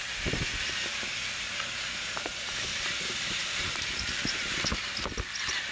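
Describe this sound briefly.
Battery-powered TrackMaster toy trains running on plastic track: a steady whirring hiss from their small motors and wheels, with scattered clicks and knocks.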